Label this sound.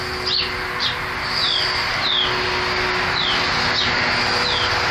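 bird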